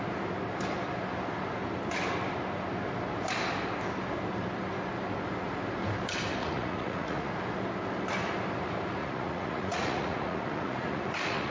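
Badminton rackets hitting a shuttlecock back and forth in a rally: sharp smacks every one to two seconds, about seven in all, over a steady background hum.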